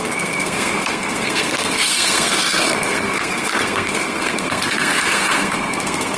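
Plastic blister pack holding a set of hex keys handled and turned over: scattered sharp clicks and a crinkly plastic rustle, loudest about one and a half seconds in, with a run of small clicks in the second half, over a faint steady hiss.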